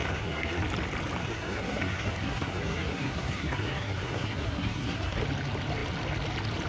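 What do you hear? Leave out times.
Water from a fire hydrant sheared off by a vehicle, running in a steady rush along the street gutter.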